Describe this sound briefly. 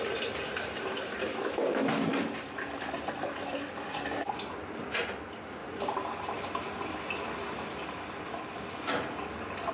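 Cold water running from a water dispenser into a shaker cup as it fills.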